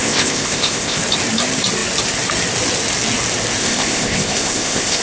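Makchang (pork intestines) and pork belly sizzling in fat on a round griddle pan: a steady hiss with scattered small pops.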